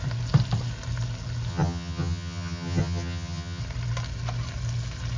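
Onions and green bell peppers sizzling as they sauté in butter in a stainless steel pot, with a few light clicks and a steady low hum underneath.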